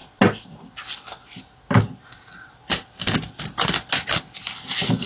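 A deck of cards being shuffled by hand: a run of irregular sharp clicks and slaps, several a second.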